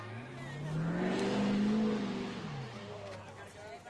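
A motor vehicle engine revving up and then easing back down, its pitch rising to a peak about two seconds in and falling again by about three seconds.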